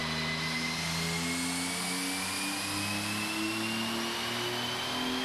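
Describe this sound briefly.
Built, straight-piped twin-turbo 6G72 V6 of a Mitsubishi 3000GT VR4 on a full-throttle dyno pull.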